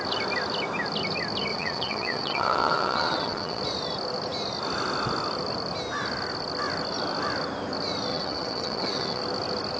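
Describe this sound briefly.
Outdoor dawn ambience: a steady, high-pitched insect drone with birds chirping over it in repeated short notes.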